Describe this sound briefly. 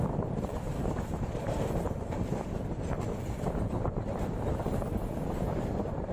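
Indian Railways passenger express train running at speed, heard from an open coach doorway: a steady rumble of wheels on rails.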